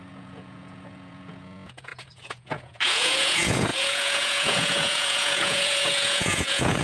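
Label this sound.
angle grinder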